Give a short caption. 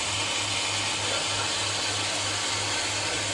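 Three sharp knocks in quick succession.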